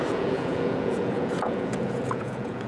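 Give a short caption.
Trading cards and the parts of a hard card box being handled: a few short sharp taps and knocks.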